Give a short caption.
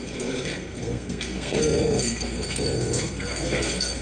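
Pit bull puppies whimpering and making play noises while tugging on a rope toy, with a couple of sharp clicks.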